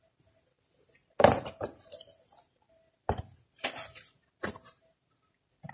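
Oracle cards handled on a tabletop: a deck picked up and set down and a card stood on a small wooden easel, heard as a string of short taps and knocks, the loudest about one and a half seconds in.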